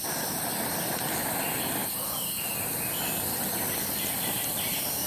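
Steady chorus of forest insects trilling, with a single faint tick a little over a second in.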